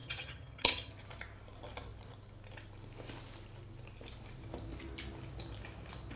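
Close-miked eating sounds: mouth noises and fingers picking at smoked fish, with scattered small clicks and one sharp click about half a second in.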